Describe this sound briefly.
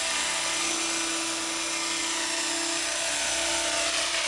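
Thunder Tiger Innovator MD 530 radio-controlled helicopter in flight: a steady whine of electric motor and rotors.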